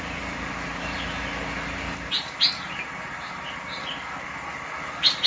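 Small birds chirping in short high calls, two louder pairs, one about two and a half seconds in and one near the end. Under them is a low steady rumble that fades away about two seconds in.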